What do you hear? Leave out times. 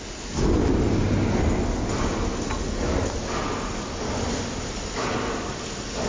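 DC TIG welding arc joining mild steel to stainless steel.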